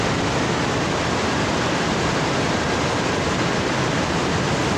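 Steady, even hiss of outdoor background noise, with no distinct events.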